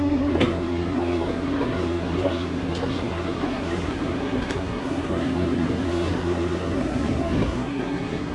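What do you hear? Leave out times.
Steady hum of a running machine, holding a few fixed tones.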